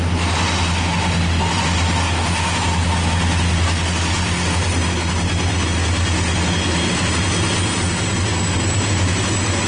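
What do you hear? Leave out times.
Norfolk Southern freight train passing, led by several diesel-electric locomotives: a steady low engine drone over the rumble of wheels on rail.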